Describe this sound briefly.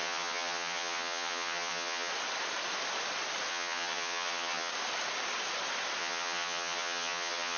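Muddy floodwater rushing in a fast torrent, a steady loud hiss of churning water that does not let up.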